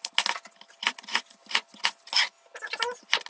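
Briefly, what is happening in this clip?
Kitchen knife chopping raw potatoes into chips on a plastic chopping board: a fast, irregular run of sharp knocks as the blade cuts through and hits the board.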